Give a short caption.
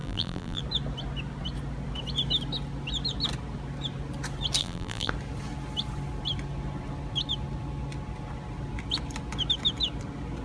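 Baby chicks peeping: short, high peeps scattered throughout, some in quick runs of two or three. A steady low hum runs underneath.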